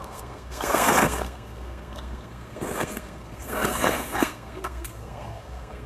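A man slurping thick udon noodles into his mouth: three noisy slurps, with a short sharp smack at the end of the last.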